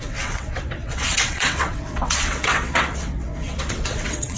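Paper rustling as a softcover picture book is opened and its pages turned, with several short, sharp crackles in the middle.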